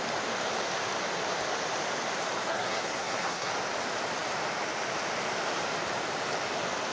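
Steady rushing of a swollen, muddy river running in flood: an even, unbroken hiss of moving water.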